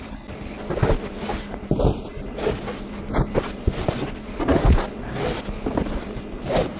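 Fabric storage baskets being handled: irregular knocks and scrapes as they are stacked and slid into a wooden changing table's compartments. The loudest thump comes about four and a half seconds in.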